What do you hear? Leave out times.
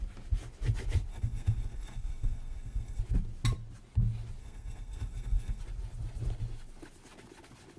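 Leather boot being rubbed in quick repeated strokes, as in working in conditioner or polish, with a few sharp knocks along the way.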